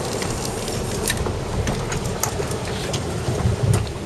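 Steady low rumble of a fishing boat's engine mixed with wind and sea noise, with a few faint ticks scattered through it.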